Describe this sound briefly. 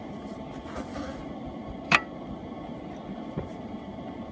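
Sharp clicks and clinks of a stainless steel flue cap and hand tools being handled.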